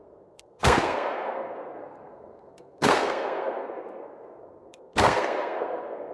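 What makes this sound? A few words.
pistol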